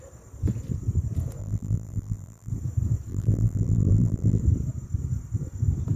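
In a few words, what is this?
crickets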